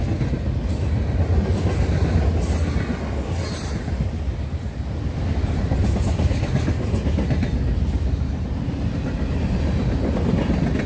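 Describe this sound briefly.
Freight train of tank cars and hopper cars rolling past: a steady rumble of steel wheels on rail, with irregular sharp clicks and clatter from the wheels and cars.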